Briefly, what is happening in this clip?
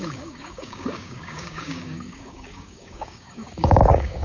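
Pond water sloshing and swishing in soft recurring surges as people wade through it hauling a fishing net.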